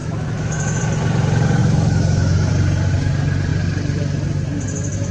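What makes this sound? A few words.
vehicle engine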